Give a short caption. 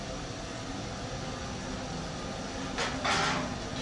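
Steady rumbling background of a working commercial kitchen, from its gas range and ventilation.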